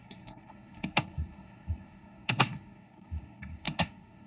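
Sharp clicks of computer keys being pressed, mostly in quick pairs about a second and a half apart, with a few soft low bumps between them.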